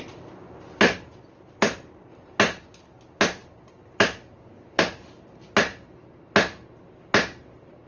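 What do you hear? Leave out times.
Blacksmith's hand hammer striking hot high-carbon steel on an anvil, drawing out a square punch taper.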